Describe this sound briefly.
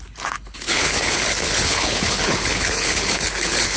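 A thin plastic carrier bag handled and opened by hand, crinkling and rustling.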